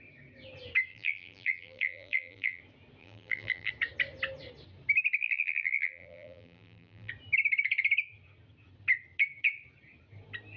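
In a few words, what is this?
bulbul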